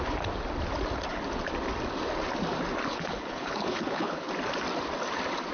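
Small sea waves washing and sloshing over rocks at the water's edge: a steady hiss of moving water.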